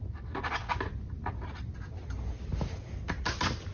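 Hands rubbing and adjusting a plastic mudguard on a mountain bike's suspension fork: soft scuffing and scratching, then two sharp clicks about three and a half seconds in.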